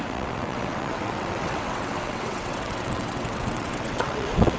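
Steady noise of road traffic passing close by, with a cluster of sharp thumps near the end.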